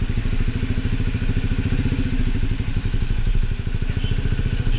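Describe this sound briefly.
Small engine running steadily, its low hum changing slightly a few times.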